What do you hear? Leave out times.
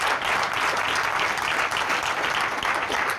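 Audience applauding.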